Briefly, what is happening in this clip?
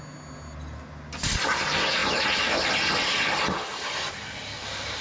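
Plasma cutting torch on a Langmuir Crossfire CNC table cutting metal.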